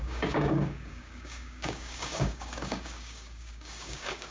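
Packaging being handled during unboxing: a loud bump or scrape about half a second in, then scattered lighter taps and the rustle of a thin plastic wrapping sheet.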